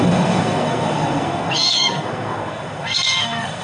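Young kitten meowing twice in short, high cries about a second and a half apart, over a steady low hum. The kitten is wet, and its crying is put down to the cold.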